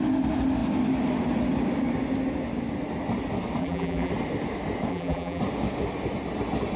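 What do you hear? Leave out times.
An express train hauled by an electric locomotive runs through the station without stopping, growing steadily louder as it approaches.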